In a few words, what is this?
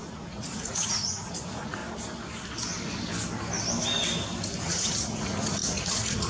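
baby monkey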